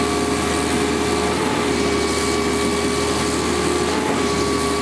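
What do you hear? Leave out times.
REED XT39 truck-mounted concrete boom pump running under load.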